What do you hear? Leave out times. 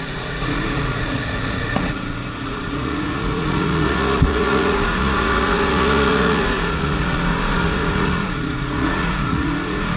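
Polaris RZR XP 1000 side-by-side's parallel-twin engine running under changing throttle, its pitch rising and falling, heard from the cab.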